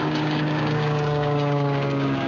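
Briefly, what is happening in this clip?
Propeller aerobatic planes' piston engines droning overhead in a formation display. Several engine notes rise and fall in pitch as the planes climb, dive and pass.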